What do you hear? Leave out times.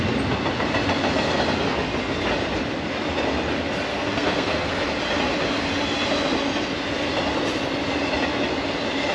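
Double-stack intermodal freight cars rolling steadily past: a continuous rumble and clatter of steel wheels on the rails, with a few brief high wheel squeals.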